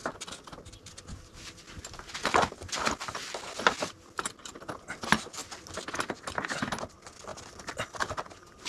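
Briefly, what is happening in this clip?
A roof-rack mounting bracket being worked by hand up into a Jeep Gladiator hardtop's roof rail during test fitting: irregular clicks, taps and light rattles, coming in small clusters.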